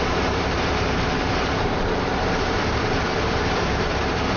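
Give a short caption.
Bus driving at speed: steady engine and road noise with a low rumble.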